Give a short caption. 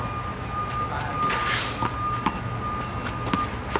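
Snow shovel scraping and knocking on the paved court in irregular strokes, over a steady low traffic rumble and a continuous high-pitched tone.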